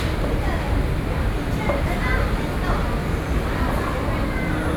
Dingxi Station, New Taipei City - SoundWalk